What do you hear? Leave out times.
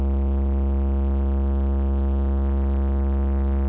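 A car audio subwoofer system playing one deep, steady bass tone at extreme competition level during a timed SPL (dB drag) run.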